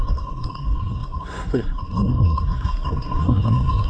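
Bells on a grazing flock of sheep ringing steadily, a continuous thin tinkle, over a low rumble.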